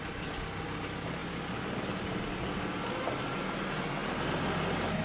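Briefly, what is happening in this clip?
TYM T574 tractor's diesel engine running steadily as it drives carrying a load of lumber on its loader forks.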